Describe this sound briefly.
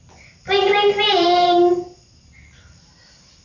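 Brief snatches of family voices, a child's among them.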